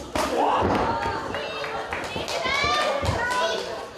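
Strikes landing in a pro-wrestling ring: a sharp slap about a third of a second in, then a heavier thud just under a second in. High-pitched yelling follows for a couple of seconds.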